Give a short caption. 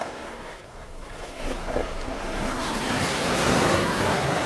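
Sea waves washing onto a shore.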